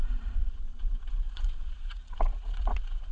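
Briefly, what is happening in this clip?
Wind rumbling over an action camera's microphone on a fast mountain-bike descent, with the bike's tyres crunching over rocks and dirt. Scattered sharp clicks and knocks come from the bike rattling over bumps.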